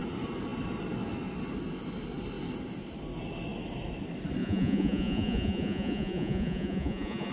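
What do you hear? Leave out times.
Jet airliner noise on an airport apron.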